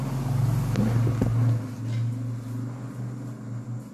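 A steady low hum, with two sharp knocks about a second in, as the recording phone is handled and turned.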